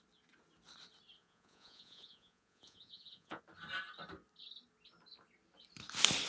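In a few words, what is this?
handling noise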